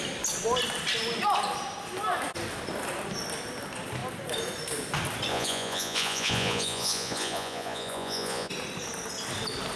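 Table tennis balls clicking off paddles and tables in rallies, an irregular patter of light knocks from several tables at once, over a steady hum of voices in a large gym.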